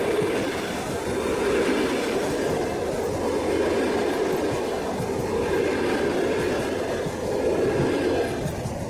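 Passenger coaches of a train rolling past at speed: a steady rumble of steel wheels on the rails that swells and eases every couple of seconds as the coaches go by, then drops away near the end as the last coach passes.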